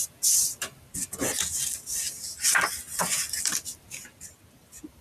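Paper rustling and crinkling as a page of a thin paperback picture book is turned and smoothed flat by hand: a run of irregular rustles and rubs, loudest about three seconds in, dying away after about four seconds.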